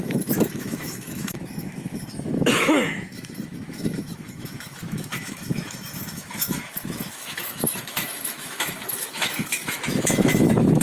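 Team of two harnessed horses pulling a flatbed wagon over a dirt arena: steady hoofbeats with harness and wagon rattle. A single short loud call cuts in about two and a half seconds in, and the rattle and rumble grow louder near the end as the wagon comes close.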